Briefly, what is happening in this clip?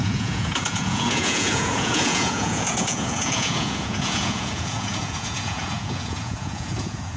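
Diesel locomotive passing close by.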